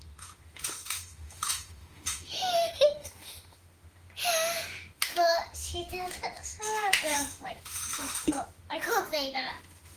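A young girl babbling and vocalising in short broken bits, with scattered light clicks and clinks from the plastic jug she is handling.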